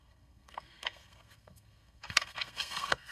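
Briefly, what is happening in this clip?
Cardboard packaging of a boxed paint pan set being handled.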